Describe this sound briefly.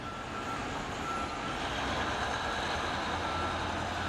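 A P&H 2800 electric rope mining shovel working: a continuous heavy mechanical rumble and grinding of steel, with brief high squeals and metal clanks.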